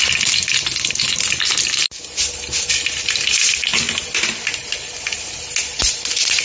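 Mustard seeds crackling and popping in hot coconut oil in a nonstick pan, a scatter of sharp pops over a faint sizzle. It breaks off briefly about one and a half seconds in, and there is one louder click about five and a half seconds in.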